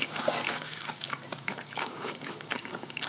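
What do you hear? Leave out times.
Close-miked wet chewing, lip-smacking and slurping of saucy fettuccine in a creamy rosé sauce, full of small sticky mouth clicks.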